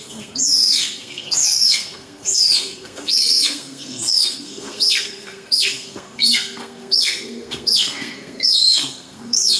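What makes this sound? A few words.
monkey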